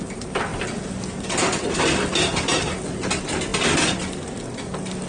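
Metal kitchen tongs clattering and knocking a few times, over a low steady hum.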